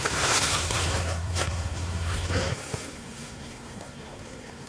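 A firecracker bang at the very start, followed by about a second and a half of hissing, crackling noise as dirt and debris are thrown and fall, one more sharp pop, then fading to faint scattered ticks.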